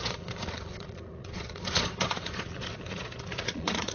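Plastic bag of shredded cheddar cheese crinkling and crackling as it is handled and opened, in irregular sharp crackles, the loudest about two seconds in.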